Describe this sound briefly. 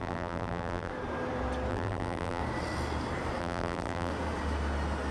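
Caterpillar 657 twin-engine wheel tractor-scrapers' diesel engines running hard under load while loading dirt, a steady heavy drone whose pitch rises and falls as they work.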